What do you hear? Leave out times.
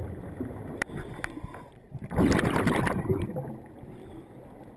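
Muffled underwater noise from a camera housing below the surface, with the rushing gurgle of a scuba diver's exhaled bubbles.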